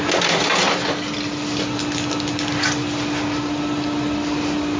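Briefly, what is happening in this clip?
Water running and splashing in a kitchen sink as hands are rinsed.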